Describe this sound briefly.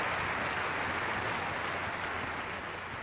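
Audience applauding.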